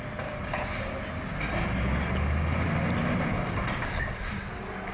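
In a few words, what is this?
garbage truck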